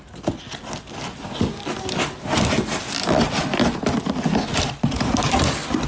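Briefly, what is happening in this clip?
Cardboard carton being opened by hand, its flaps and the clear plastic wrapping inside rustling and crinkling in irregular bursts.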